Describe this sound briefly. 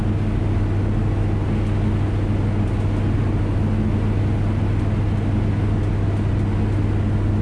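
Bus driving steadily along an open road, heard from inside: a constant low engine and drivetrain hum over even road and tyre noise.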